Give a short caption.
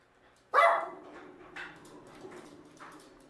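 A dog barking.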